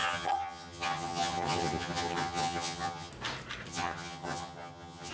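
A pit bull breathing noisily and snuffling in quick short strokes close to the microphone, with a sharp knock just under half a second in.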